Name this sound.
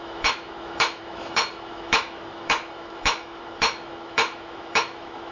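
forging hammer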